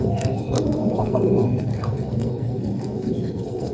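Young white rabbits munching fresh spinach leaves and stems: many faint, crisp chewing clicks over a steady low background sound.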